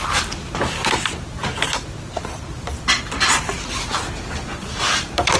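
Light handling noises as a flat tool and hands work over a paint-covered vinyl record and the paper under it: a few short scrapes and clicks, the sharpest about half a second in and near the end.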